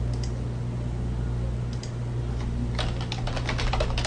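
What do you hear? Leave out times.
Typing on a computer keyboard, entering a name.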